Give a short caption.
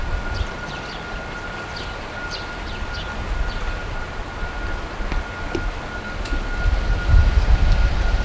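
AV-8B Harrier's Rolls-Royce Pegasus turbofan running at taxi power: a steady high whine over low rumbling that swells and fades several times.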